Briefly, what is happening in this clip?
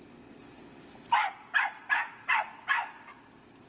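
A dog barking.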